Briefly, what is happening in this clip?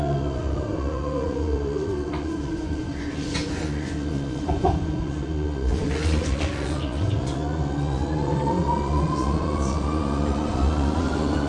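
Electric traction drive of a KAMAZ-6282 electric bus whining over a steady rumble of tyres and road, heard inside the cabin.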